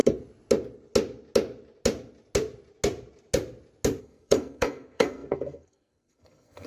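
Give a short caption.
A hammer driving nails into plywood staircase shuttering. A few light taps come first.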